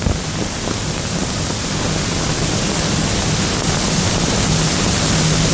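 Hiss and low hum of an old optical film soundtrack, with a few faint clicks and crackles, slowly growing louder.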